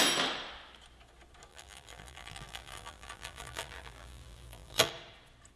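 Hand tools working on a motorcycle's stock exhaust mounting hardware: a metallic clatter at the start, then a run of small rapid clicks, and a sharp knock near the end.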